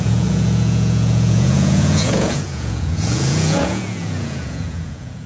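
Chevy 350 small-block V8 revving: the engine speed climbs steadily for about three seconds, drops back, then rises and falls in a second, shorter rev before easing toward idle. It has just been given new spark plugs and plug wires.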